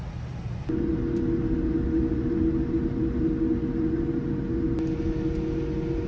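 Jet airliner cabin noise: a low rumble, joined about half a second in by a steady drone of the engines and air system.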